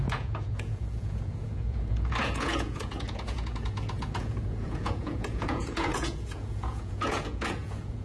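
Irregular clicks and taps over a steady low hum, with louder clusters about two and seven seconds in.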